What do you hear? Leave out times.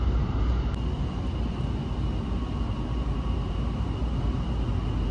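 Running noise inside a Honolulu rail train car in motion.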